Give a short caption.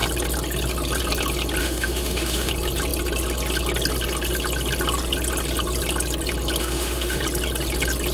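Steady bubbling and rushing of water from an aquarium's air bubble column rising and breaking at the surface, with a low steady hum underneath.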